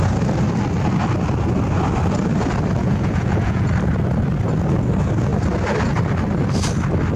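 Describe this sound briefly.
Wind buffeting the microphone.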